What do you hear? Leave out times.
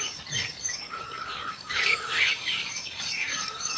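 Small wild birds chirping: many quick, high chirps overlapping throughout.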